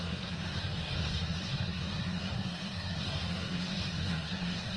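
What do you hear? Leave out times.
Grimme Varitron 270 self-propelled potato harvester working a row: its diesel engine drones steadily under load, with the running noise of the lifting gear.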